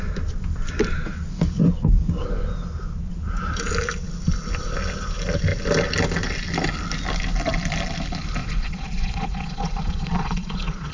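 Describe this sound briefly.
Water in a Jetboil stove's cup: a few sharp clicks and knocks of handling.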